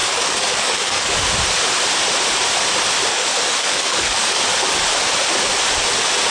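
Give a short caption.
Partly frozen waterfall: thin streams of water falling down an ice-hung cliff make a steady rushing hiss with little low rumble.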